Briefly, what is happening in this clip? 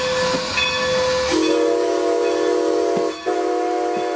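Strasburg Rail Road No. 90, a 2-10-0 steam locomotive, working past with a loud steady hiss of steam.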